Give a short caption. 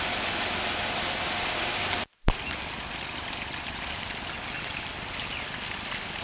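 Steady rushing of falling water from a landscaped rock waterfall and stream.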